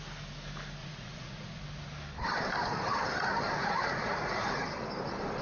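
A faint steady low hum, then, about two and a half seconds in, a sudden louder rough noise with scattered splashes: a hooked fish thrashing in the shallows as it is reeled in on a spinning rod.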